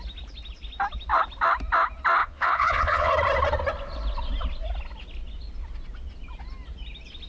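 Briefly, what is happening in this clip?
Wild turkey gobblers gobbling.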